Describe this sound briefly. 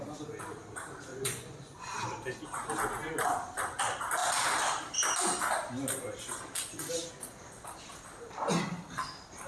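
Table tennis ball clicking off bats and the table in rallies: runs of sharp ticks with pauses between points.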